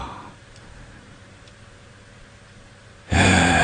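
A person's sigh, starting suddenly about three seconds in after a near-silent pause, then fading away.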